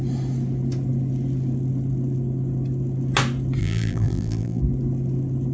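A steady low hum of a kitchen appliance, with one sharp click about three and a half seconds in.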